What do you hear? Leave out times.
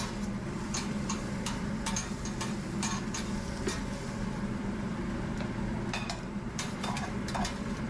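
Food frying and sizzling on a restaurant cook line, with utensils and pans clinking and scraping in scattered knocks, over a steady low hum.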